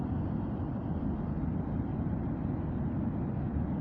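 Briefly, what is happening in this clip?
Wide curtain waterfall pouring into a river pool: a steady, deep rush of falling water.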